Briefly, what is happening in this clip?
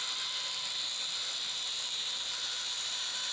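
OO gauge model Class 56 diesel locomotive with a train of tank wagons running along the track, its motor, gears and wheels making a steady mechanical whir that swells and fades a little.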